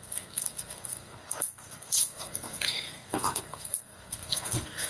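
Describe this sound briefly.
Small crisp clicks and rustles of paper and card being handled: foam adhesive dots (dimensionals) are peeled from their backing sheet and pressed onto the back of a cardstock panel.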